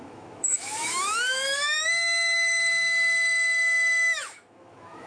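RCX RS1407-3400KV brushless racing motor spinning a 3-inch three-blade propeller on a thrust stand. A click about half a second in, then a whine that rises in pitch over about a second and a half, holds steady at full throttle (about 39,600 RPM) for about two seconds, then drops away quickly as the throttle is cut.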